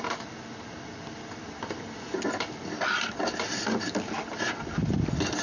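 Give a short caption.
Cables being handled and plugged into the back of a computer monitor: irregular small clicks, taps and rustles of plastic plugs and cable knocking against the plastic stand and its cable holder.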